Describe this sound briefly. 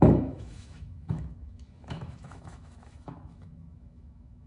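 Woody fig cuttings knocked and shuffled on a newspaper-covered bench.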